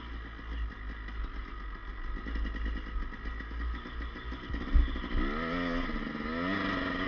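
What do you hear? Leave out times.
Dirt bike engine running under load, its pitch rising and falling over and over as the throttle is opened and closed.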